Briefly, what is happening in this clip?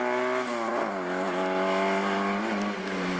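Peugeot 205 Rally's four-cylinder engine revved hard through the gears during a slalom run.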